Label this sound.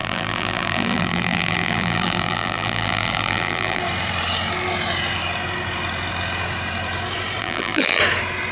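tractor engine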